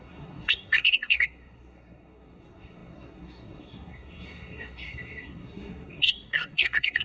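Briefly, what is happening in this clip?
Male white-eared bulbul singing.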